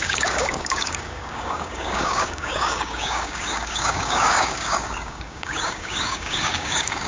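Water splashing and dripping as a handheld RC radio transmitter is pulled out of a cooler full of water. Then the RC car's motor is heard faintly, revving in short rising whines as the car is driven.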